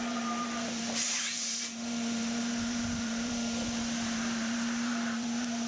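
Turbine blower of an HVLP paint-spraying unit running steadily, a constant hum with a whine of air through its hose. A brief hiss about a second in.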